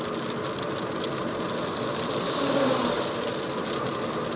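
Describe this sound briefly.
Inside a Ford Focus II driving on a wet road: steady tyre and road noise with the engine running.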